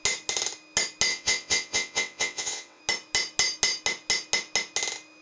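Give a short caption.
Blacksmith's hammer striking hot steel on an anvil, each blow ringing.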